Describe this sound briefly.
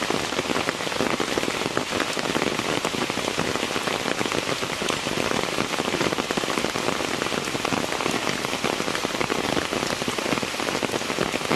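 Heavy monsoon rain pouring down steadily, a dense hiss of drops on the ground and leaves.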